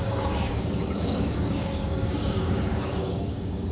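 Wind rumbling on the microphone, with the faint whine of a distant 90mm electric ducted-fan RC jet that fades away within the first second.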